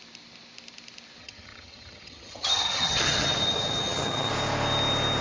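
Yanmar four-cylinder diesel engine of a Volvo MC80B skid steer starting about two and a half seconds in, after a few light clicks, then running steadily. A steady high-pitched tone sounds along with it.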